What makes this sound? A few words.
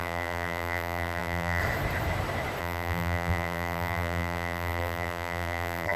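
Steller's jay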